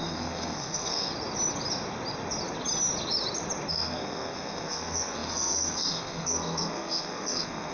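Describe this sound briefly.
Small garden songbirds chirping and singing: a dense, continuous run of short high chirps and trills over a steady background hiss.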